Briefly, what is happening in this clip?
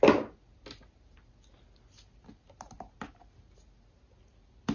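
Toys being set down and handled on a sheet of paper over a hard table: scattered thunks and sharp taps, with stretches of scratchy rustling between them and short quiet gaps.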